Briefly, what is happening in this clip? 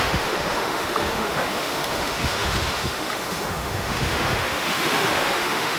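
Small waves breaking and washing up onto a sandy beach.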